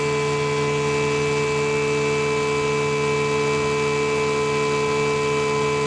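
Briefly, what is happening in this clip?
6 hp Evinrude outboard motor opened up to full throttle.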